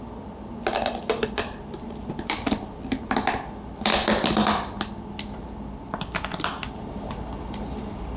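Clusters of light clicks and taps, loudest about four seconds in: a mixing bowl knocking against the rim of a plastic container while a thick cream and yogurt mixture is poured out of it.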